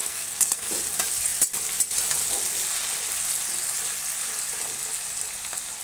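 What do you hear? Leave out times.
Diced potatoes sizzling in hot oil with cumin seeds in a steel kadai.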